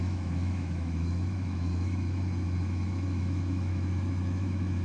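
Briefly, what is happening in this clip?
Komatsu PC210 excavator's diesel engine running steadily as the machine tracks through deep muddy water: a constant low drone.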